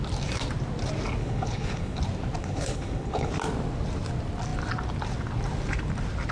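Kelpie / German Shepherd cross chewing and biting into a frozen raw turkey thigh steak, giving irregular sharp crunches, the loudest about three and a half seconds in.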